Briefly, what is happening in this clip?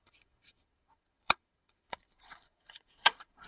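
Handling noise: scattered sharp clicks and knocks, about half a dozen.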